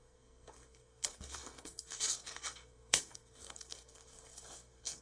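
Plastic wrapping crinkling and small plastic yogurt-drink bottles clacking together as they are unwrapped and set out, with one sharp click about two and a half seconds in.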